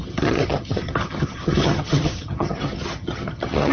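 Rustling and scraping of nylon bag fabric and packed items as they are pushed and shifted into a travel bag's compartment, in irregular bursts that are loudest about half a second in and again near the end.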